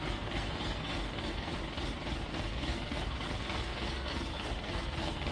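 Heavy diesel truck engine running steadily, with a faint regular pulse.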